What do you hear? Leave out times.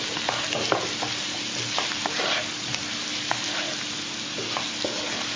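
Boiled potato pieces frying with chilli flakes in hot oil in a non-stick wok. The oil sizzles steadily while a wooden spatula stirs and tosses the potatoes, with irregular scrapes and knocks against the pan.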